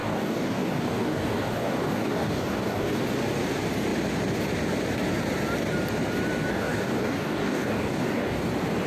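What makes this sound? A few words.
ocean surf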